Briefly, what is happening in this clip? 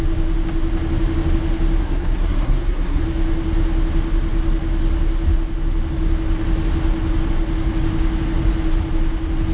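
Cabin noise of a Boeing 777-200ER rolling slowly off a wet runway after landing: a steady low rumble from the Pratt & Whitney PW4090 engines and the wheels.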